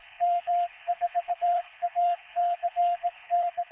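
Morse code (CW) sent as a steady beeping tone over radio static, spelling out the call sign KM4ACK in dots and dashes.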